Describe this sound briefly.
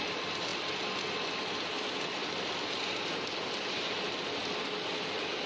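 Robotic MIG welding arc crackling and sputtering steadily as it lays a weld on a pipe, with a faint steady hum underneath.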